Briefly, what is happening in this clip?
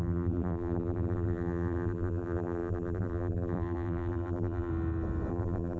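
Kawasaki Ninja 250R's parallel-twin engine running under way, its pitch rising and falling as the throttle opens and closes through the bends. Wind rumbles on the microphone.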